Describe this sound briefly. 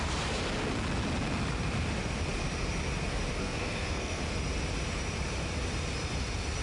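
Military jet aircraft in flight.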